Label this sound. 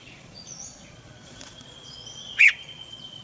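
bulbul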